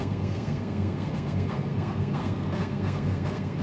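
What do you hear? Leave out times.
Painting tool rubbing and scratching in short strokes across a large canvas, over a steady low room hum.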